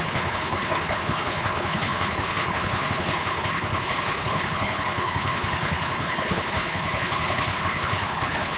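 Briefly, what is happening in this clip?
Small gasoline engine of a Woodland Mills HM130 portable bandsaw sawmill starting.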